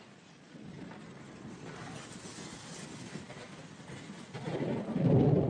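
Wind buffeting the microphone of a roof-mounted camera on a moving car, over a steady hiss of wind and road noise. A heavier low rumble of buffeting swells about four and a half seconds in and is the loudest part.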